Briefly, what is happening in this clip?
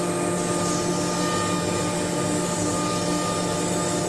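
CNC router spindle running steadily while its bit carves a groove in a wood board: a constant whine of several steady tones over a hiss of cutting, shifting slightly in pitch a few times as the cut changes.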